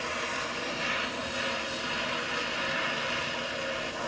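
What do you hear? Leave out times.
Butane micro torch flame hissing steadily as it heats a PL259 connector to flow solder onto the coax.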